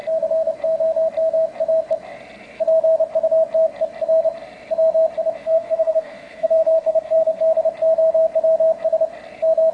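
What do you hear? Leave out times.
Morse code (CW) signal from an amateur radio receiver, played through a homebrew speaker set in a hard plastic tumbler that resonates near 650 Hz: a single tone keyed on and off in dots and dashes over a faint hiss.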